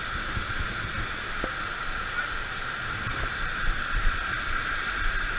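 Steady rush of water pouring over a low dam spillway, with a few low bumps.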